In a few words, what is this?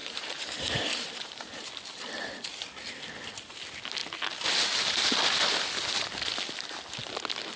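plastic bag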